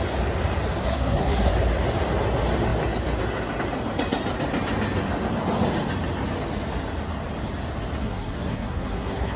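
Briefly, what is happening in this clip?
Freight train cars, covered hoppers and boxcars, rolling past at speed: a steady, continuous noise of steel wheels running on the rails.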